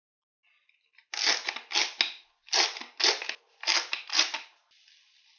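Wooden salt mill twisted over a frying pan, grinding salt in about six crunching strokes that come in three pairs. After that a faint sizzle of frying batter in the pan comes in.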